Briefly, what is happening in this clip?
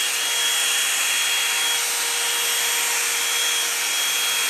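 Revlon One-Step hot air brush (hair dryer and volumizer) running steadily: a rush of blown air with a high steady whine from its motor and fan.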